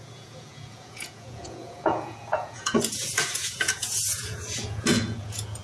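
A hand mixing flour and water into a dough in a stainless-steel bowl. From about two seconds in come scraping and rubbing of the crumbly flour, scattered clicks, and two sharp knocks against the bowl near the end.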